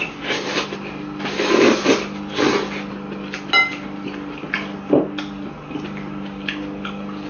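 Eating with chopsticks from a ceramic plate: a few short slurps of hot pot food, a ringing clink of chopsticks on the plate about three and a half seconds in, and another sharp click a second later. Underneath is a steady low engine hum from a neighbour's lawn mower.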